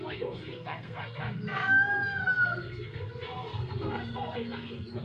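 A chicken gives one drawn-out call of about a second, steady and then dipping at the end, a little before the middle, over faint scattered taps and ticks.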